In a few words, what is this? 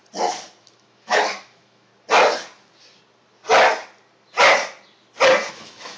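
dog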